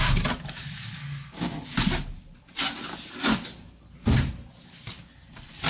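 Cardboard helmet box being handled and the clear plastic bag around a full-size football helmet rustling: a louder knock of the box at the start, then a few short, separate rustles with quiet gaps between them.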